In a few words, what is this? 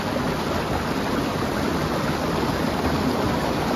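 creek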